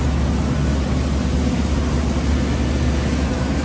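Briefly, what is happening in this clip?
Steady low hum and rushing air of a walk-in meat cooler's refrigeration units, running continuously.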